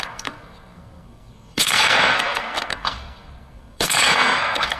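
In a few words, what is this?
rifle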